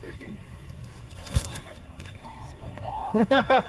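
A BMX bike lands a bunny hop on concrete with a single sharp knock about one and a half seconds in. Near the end a person laughs loudly in rhythmic bursts.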